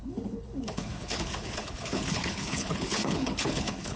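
Domestic pigeons cooing, with a run of sharp rustles and clicks starting about a second in, the loudest a little past three seconds.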